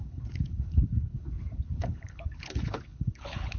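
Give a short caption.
Sea water lapping and sloshing against the hull of a small outrigger boat on choppy water, over an uneven low rumble.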